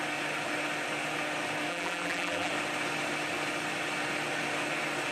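Vitamix blender motor running steadily with an even hum as it purées hot cooked cauliflower and broth into a smooth sauce.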